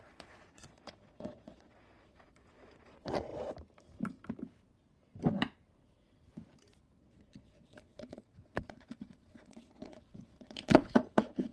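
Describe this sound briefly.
The cone and surround of a blown Philips surround-sound speaker driver being scraped and torn apart by hand. Irregular tearing, scraping and crackling, with sharp clicks scattered throughout.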